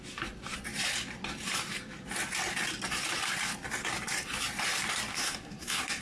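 Paper muffin liners being pulled apart from a stack and pressed into a thin foil pie plate, giving irregular crinkly rustles and scrapes.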